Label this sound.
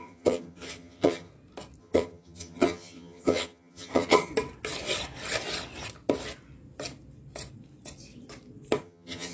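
spoon and bowl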